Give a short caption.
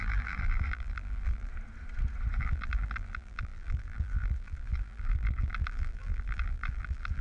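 Mountain bike riding fast down a rough, rooty trail: a continuous rattling clatter of frequent knocks from the bike bouncing over roots, with a steady buzz and heavy wind rumble on the microphone.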